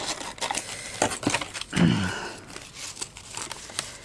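Paper and fabric crinkling and rustling as hands handle and tuck scraps into a junk journal page, with many small crisp clicks.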